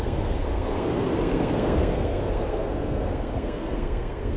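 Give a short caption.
Strong wind buffeting the microphone over breaking ocean surf.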